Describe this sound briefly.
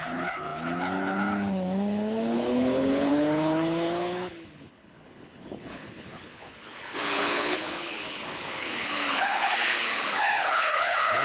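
BMW M3 E36 rally car's straight-six engine at full throttle, rising in pitch with short dips at gear changes or lifts.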